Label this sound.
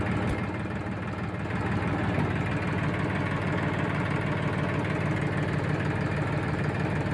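tractor engine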